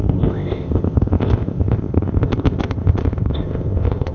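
SpaceX Falcon Heavy's 27 Merlin kerosene engines heard from miles off through fog: a deep, steady rumble with rapid sharp crackling, the crackle thickest from about one and a half to three seconds in.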